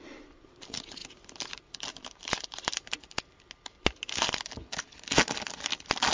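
Plastic Panini Prizm card-pack wrapper crinkling and tearing as it is opened: a run of sharp crackles and rustles that grows busier near the end.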